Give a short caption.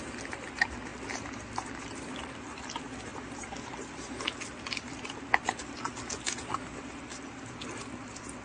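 Dogs chewing and smacking their mouths as they eat soft pieces of steamed sweet potato from a hand: faint, irregular small clicks and smacks.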